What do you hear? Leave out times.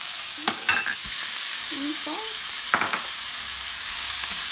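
Shredded carrots, onion and shrimp sizzling in hot oil in a frying pan, stirred with a spatula that knocks against the pan now and then.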